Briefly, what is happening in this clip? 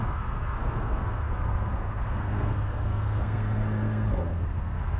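Stock exhaust of a VW Golf 7R's turbocharged 2.0-litre four-cylinder, heard from right behind the tailpipes while driving. The engine note climbs under acceleration and drops at each gear change, several times over.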